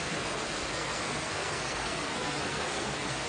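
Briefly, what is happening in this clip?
A small woodland brook splashing down over mossy rocks in little cascades: a steady, even rush of running water.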